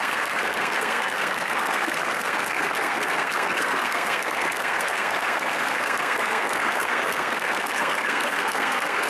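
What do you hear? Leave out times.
Audience applauding: dense, steady clapping that holds at an even level without a break.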